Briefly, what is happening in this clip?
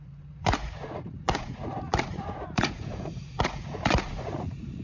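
Pistol shots fired at a car.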